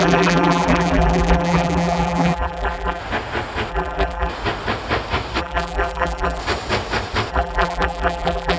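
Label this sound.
steam train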